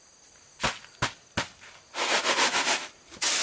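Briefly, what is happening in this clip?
Insects, crickets or cicadas, chirring steadily and high-pitched.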